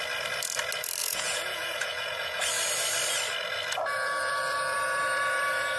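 Huina 1592 RC excavator's electric gear motors whining as the arm lifts a bucket of sand, with a few sharp clicks about a second in. From about four seconds in a steadier whine sets in as the cab swings round.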